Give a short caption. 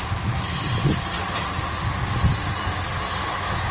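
Tenryu Hamanako Railway TH2100 diesel railcar pulling away from the station: its engine hum and the clack of its wheels over the rail joints fade steadily as it recedes.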